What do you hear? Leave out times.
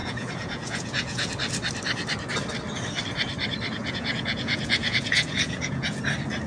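A pug panting quickly in a steady run of short breaths.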